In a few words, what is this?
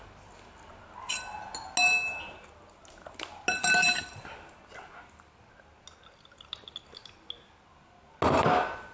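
bowl clinking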